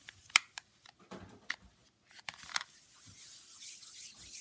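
Scattered light clicks and taps of a plastic toy noodle maker being handled while Play-Doh is pressed through it into noodles, with one sharper click about half a second in.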